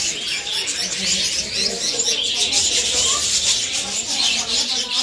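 A flock of budgerigars chattering, many short chirping and warbling calls overlapping without a break.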